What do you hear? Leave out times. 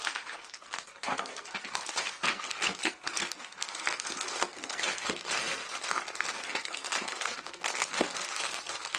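Plastic handling noise close to the microphone.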